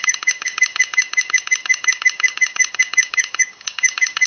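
Toguard CE65 dashcam's key beep: a short high beep repeating about five times a second as its skip button steps through recorded videos in playback, with a brief break near the end.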